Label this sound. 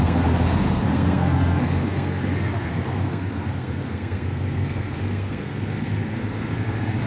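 engine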